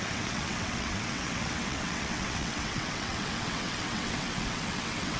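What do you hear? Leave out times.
Running Eagle Falls' waterfall rushing steadily: a constant, even wash of falling water with no breaks.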